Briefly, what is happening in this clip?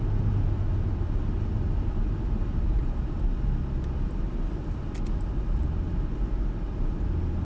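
2013 Ford Mustang V6 heard from inside the cabin, its engine running steadily with road and tyre noise.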